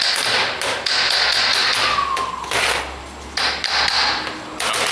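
Small hammer tapping lightly on the case of a Denso 10S A/C compressor, in runs of quick strikes about six a second with short pauses between, knocking the centre case halves apart off their dowel pins.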